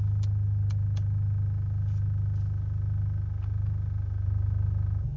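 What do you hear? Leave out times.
Mazda car engine idling steadily, heard from inside the cabin.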